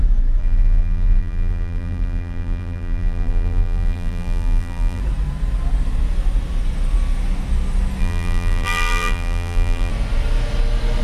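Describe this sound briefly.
Engine and road rumble inside a car climbing a steep, winding mountain road behind a lorry.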